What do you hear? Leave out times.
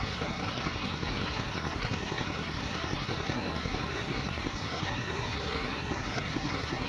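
Homemade circular saw running steadily under power, its blade cutting through petung giant-bamboo stump, with a continuous machine drone and a sawing hiss.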